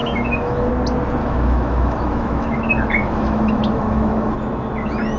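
Small cage finches chirping: a few short chirps, then several quick rising call notes near the end, over a steady low hum.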